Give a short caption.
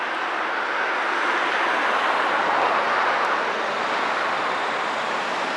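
A CP 1960-class diesel locomotive hauling loaded hopper wagons. Its engine runs steadily as it approaches.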